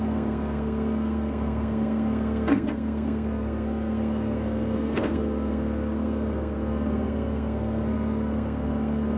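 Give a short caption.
Excavator's diesel engine running steadily under hydraulic digging load, heard from inside the cab.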